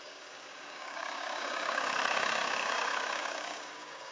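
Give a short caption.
Vario Bell 212 electric scale model helicopter in flight: a steady drone from its rotor and electric drive, with a faint steady whine.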